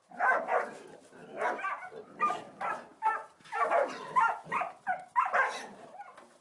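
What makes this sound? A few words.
dog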